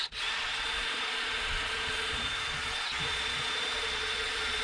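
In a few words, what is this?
power saw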